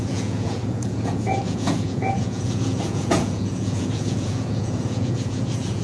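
Handling noise: fabric and hands rubbing against the phone's microphone, with one sharp click about three seconds in, over a steady low hum.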